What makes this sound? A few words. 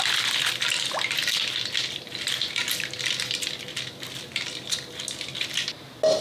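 water tap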